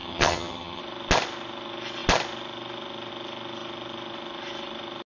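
An engine idling steadily, broken by three loud, sharp bangs about a second apart. It cuts off suddenly near the end.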